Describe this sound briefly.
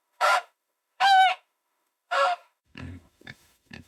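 A swan honking.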